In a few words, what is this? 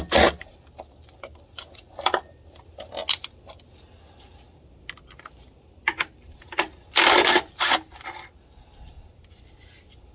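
cordless driver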